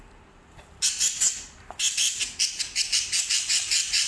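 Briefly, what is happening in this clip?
Green parakeet calling: a couple of faint chirps.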